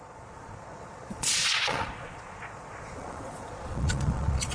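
A single 6mm BR rifle shot about one and a half seconds in: one sharp crack with a short tail that falls in pitch.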